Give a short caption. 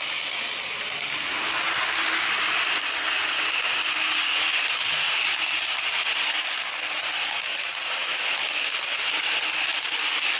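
TOMIX 103 series model electric train running along the track, its wheels clicking and rattling over the rails in a dense, steady patter with a high hiss.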